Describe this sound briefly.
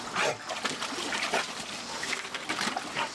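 Dogs moving about and playing on a wooden deck: paw steps and scuffling on the boards.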